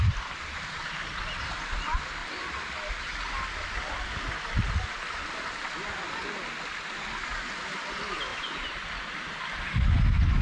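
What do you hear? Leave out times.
Woodland ambience: many small birds chirping over a steady outdoor hiss, with a few low rumbles on the microphone.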